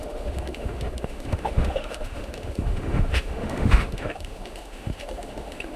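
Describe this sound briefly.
Muffled underwater sound picked up by a GoPro camera in its waterproof housing: water sloshing and bubbling, with scattered clicks and knocks.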